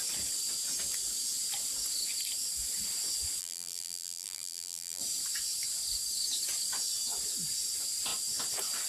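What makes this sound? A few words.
ambient noise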